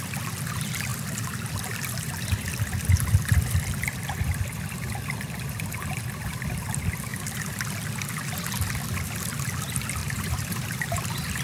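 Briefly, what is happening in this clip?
Small woodland brook flowing over rocks: a steady babble and rush of water.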